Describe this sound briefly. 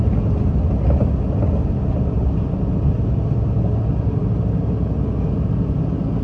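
Nabi 40LFW hybrid transit bus with a Cummins ISL diesel and Allison EP40 hybrid drive, running with a steady low drone.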